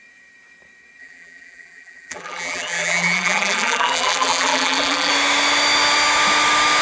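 A 2 HP fixed-base router, mounted as a CNC spindle, is switched on about a third of the way in. Its motor whine rises in pitch as it spins up to speed, then runs steady and loud.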